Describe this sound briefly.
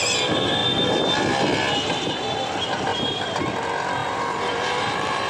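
Busy street ambience: motor traffic running, horns tooting and a crowd of people talking.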